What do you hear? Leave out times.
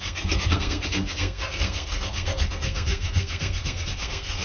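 A cloth rag wetted with acetone scrubbing a metal bathtub's surface around the drain in quick, continuous back-and-forth strokes, cleaning off residue before the drain is rebuilt.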